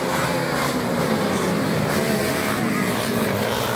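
A pack of small racing motorcycles passing close, several engines running at once, their pitches rising and falling over one another.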